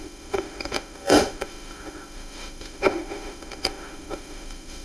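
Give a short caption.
LEGO plastic pieces being handled and pressed together: scattered small clicks and short rustles.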